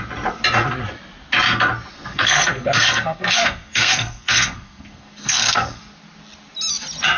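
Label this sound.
ratchet wrench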